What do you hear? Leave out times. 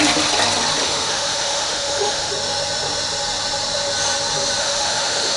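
Back-to-wall toilet with a push-button flush: a few small clicks.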